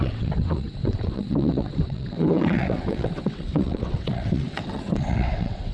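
Water lapping and knocking against a plastic fishing kayak's hull, with a scatter of sharp little knocks and a steady low rumble of wind on the microphone.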